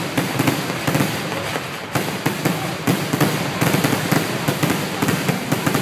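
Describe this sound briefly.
Fireworks finale barrage: many shots going off at once in a dense, continuous crackling and popping, with heavier thumps mixed in.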